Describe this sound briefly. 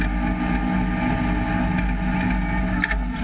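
John Deere 850J crawler dozer's diesel engine running steadily under load as the machine pushes dirt with its blade.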